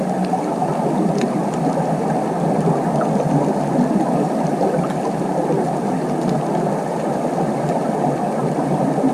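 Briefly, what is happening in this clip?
Steady underwater ambient noise picked up by a camera in its underwater housing.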